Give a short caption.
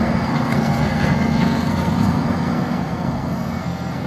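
Volvo crawler excavator's diesel engine running steadily under load as the machine swings and digs. A few sharp metallic knocks sound over it.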